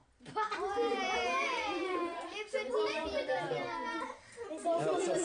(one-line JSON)
{"title": "Court-St.-Étienne, Belgique - La Chaloupe", "date": "2015-03-23 16:15:00", "description": "La Chaloupe, meaning the small boat, is a ludic place where children can express themselves.", "latitude": "50.65", "longitude": "4.57", "altitude": "62", "timezone": "Europe/Brussels"}